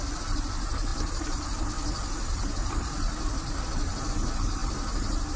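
BMW M50/M52-family inline-six running at a steady idle on individual throttle bodies while the throttles are being balanced for even airflow.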